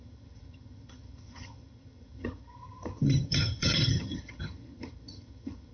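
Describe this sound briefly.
Close-up eating sounds: wet chewing.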